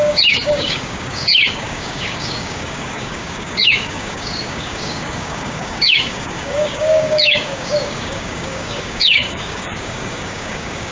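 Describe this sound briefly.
Birdsong.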